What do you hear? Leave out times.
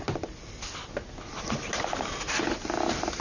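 Handling noise: scattered sharp clicks and light taps.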